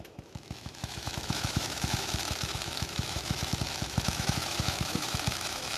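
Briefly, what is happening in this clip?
Consumer fireworks going off: a sharp bang.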